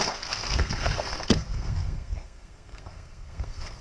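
Hooked pike thrashing and splashing at the water's surface beside the boat, loudest over about the first two seconds and then dying down to smaller water sounds.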